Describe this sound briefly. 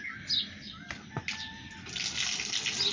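Birds chirping.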